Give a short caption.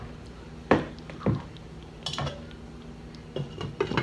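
Metal spoons clanking against the pots as they are lifted out, and a glass lid set down on the saucepan of rice: several sharp clanks.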